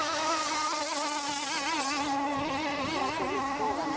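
Radio-controlled model speedboat running at speed, its small motor giving a high, buzzing whine at high revs that wavers up and down in pitch.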